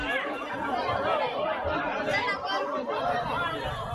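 Several people talking over one another: crowd chatter with many voices at once.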